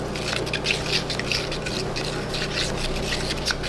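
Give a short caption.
Puppy milk formula being mixed by hand in a small container: a rapid, irregular swishing of liquid.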